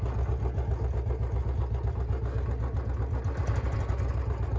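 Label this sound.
motorcycle engine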